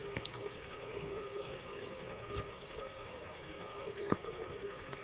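A cricket chirping in a steady, rapid high-pitched trill, with three faint clicks in the second half.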